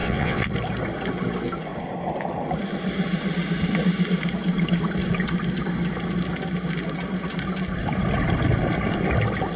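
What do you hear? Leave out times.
Scuba diver breathing through a regulator underwater.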